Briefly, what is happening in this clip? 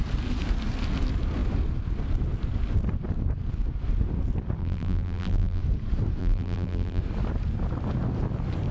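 Wind buffeting the microphone of a bicycle-mounted camera while riding: a loud, steady, low rumbling noise.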